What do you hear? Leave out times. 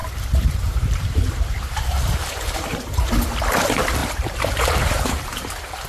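Water splashing and dripping as handfuls of sticks and mud are pulled out of a culvert clogged by a beaver dam, with scattered knocks and scrapes of wood over a steady low rumble.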